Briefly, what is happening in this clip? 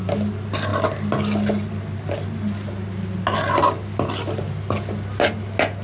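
A metal spoon stirs and scrapes boiled potatoes and onion-tomato masala around a hammered metal kadai in irregular strokes, with clinks of spoon on pan, over a light sizzle of the masala frying in oil.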